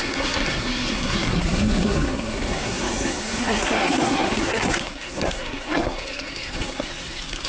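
GT Aggressor Pro mountain bike rolling over a rough dirt trail: a steady rumble and crunch of tyres on dirt and gravel, with several sharp knocks and rattles from the bike over rocks in the second half.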